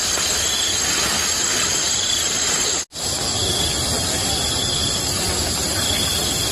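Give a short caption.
Insects chirping and trilling steadily in a high chorus.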